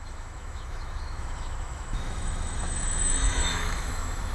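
E-flite P-40 Warhawk 300 model plane's small electric motor and propeller whining as it flies low past, growing louder to a peak about three and a half seconds in and dropping in pitch as it goes by.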